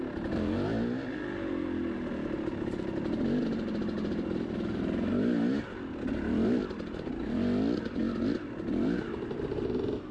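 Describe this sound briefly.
Two-stroke dirt bike engine with a Keihin PWK 36 carburettor, revved up and down over and over as the bike is ridden over slippery, rocky ground.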